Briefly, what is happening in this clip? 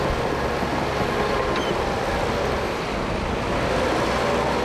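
Shantui crawler bulldozer's diesel engine running steadily under load, with the rattle of its tracks, as the blade pushes a pile of soil.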